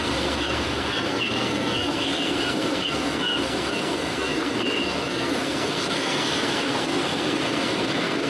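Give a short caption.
Graphite pencil scratching on paper in quick, short shading strokes: a steady scratchy hiss.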